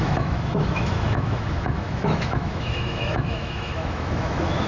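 Goat meat being chopped by a butcher with a heavy blade: about seven sharp, irregularly spaced chops in the first three and a half seconds, over a steady low background hum.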